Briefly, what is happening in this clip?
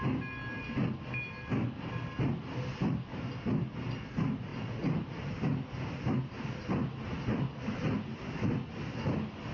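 The steam whistle of Pere Marquette 1225, a 2-8-4 Berkshire steam locomotive, blows a long chord whose pitch bends as it is played.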